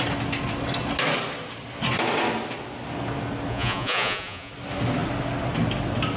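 Metal dome lids on a stainless tank trailer's hatch being opened and shut: four sharp clanks, a second or two apart, over a steady low hum.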